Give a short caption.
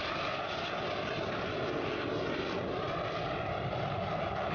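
Aermacchi MB-339 jet trainer's single turbojet engine, heard as a continuous loud jet noise as the aircraft makes a low pass and climbs away. A whine within the noise slides slowly in pitch as it passes.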